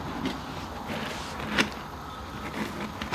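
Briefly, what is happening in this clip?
A few soft knocks and rustles from handling around a wire pet cage.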